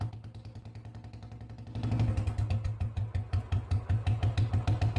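Royal Enfield Bullet's single-cylinder engine thumping along at low revs with a steady, even beat, growing louder about one and a half seconds in as the motorcycle approaches.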